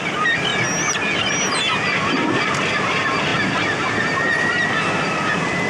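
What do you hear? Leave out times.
A flock of gulls calling over one another, many short squawking cries overlapping.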